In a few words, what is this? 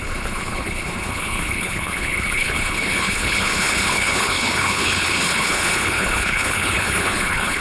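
wind noise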